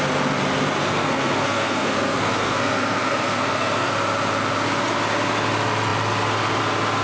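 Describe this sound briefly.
Ford TW-30 tractor's six-cylinder diesel engine running steadily under load while pulling a harrow, heard from the cab.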